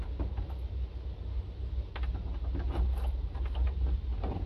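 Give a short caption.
A bunch of keys jangling and clicking in a door lock as the door is being unlocked: scattered short metallic clicks over a steady low rumble.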